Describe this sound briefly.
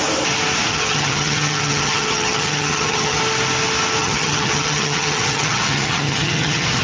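Veneer peeling-line machinery running.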